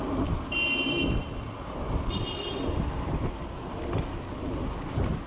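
Street traffic and road noise with a steady low rumble, and two brief high-pitched squeals, one about a second in and one about two and a half seconds in.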